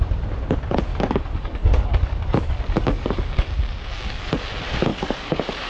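Fireworks display: a quick run of a dozen or so sharp bangs from shells and mines firing and bursting, over a constant low rumble. From about four seconds in, a hissing wash grows louder beneath the bangs.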